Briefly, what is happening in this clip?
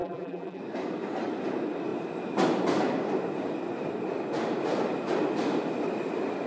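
New York City subway train pulling into a station. The wheels rumble and clack over the rail joints, under a steady high wheel squeal.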